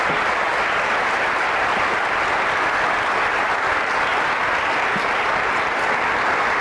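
A large lecture-hall audience applauding steadily and loudly, a dense wash of many hands clapping.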